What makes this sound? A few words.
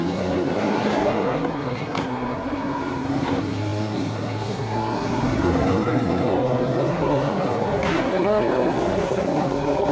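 sports car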